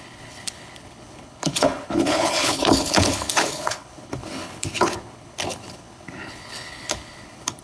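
Plastic handling noise on a Sigma Metalytics precious metal verifier: scattered clicks and knocks with some rubbing as a capsuled silver coin and a clear plastic sheet are moved about on its sensor plate. A faint steady high tone sounds twice.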